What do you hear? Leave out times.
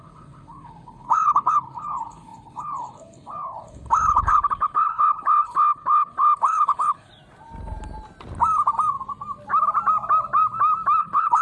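Zebra dove (perkutut) calling.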